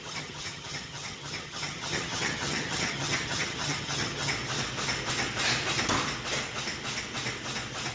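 Massey power hammer's ram striking hot steel in a steady run of blows, about three or four a second, over the constant hum of the machine running. One sharper, louder blow lands about two-thirds of the way through.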